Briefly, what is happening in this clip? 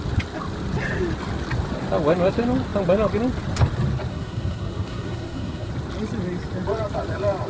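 Steady low hum of a boat running at sea with water noise, broken by a few sharp clicks.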